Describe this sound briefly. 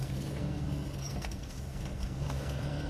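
Car engine and road noise heard from inside the cabin while driving, the engine note rising and falling as the car speeds up and slows.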